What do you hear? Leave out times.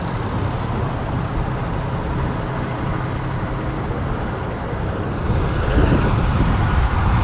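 Steady motor vehicle engine and road noise.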